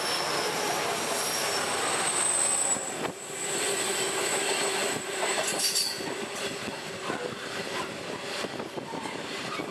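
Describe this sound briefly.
Diesel-hauled coal train passing on a curve.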